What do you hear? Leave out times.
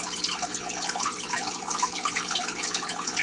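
Aquarium water trickling and dripping, with fine bubbling over a steady low hum.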